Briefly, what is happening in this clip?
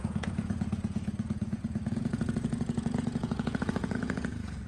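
Motorcycle engine running with a rapid, even exhaust beat as the bike rides off, growing fainter as it moves away.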